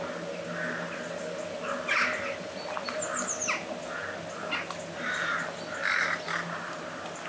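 Crows cawing faintly, a short call every second or so, with a small bird's high thin chirps now and then.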